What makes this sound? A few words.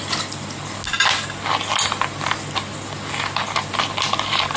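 tableware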